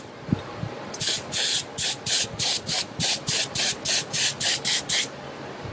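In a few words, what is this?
spray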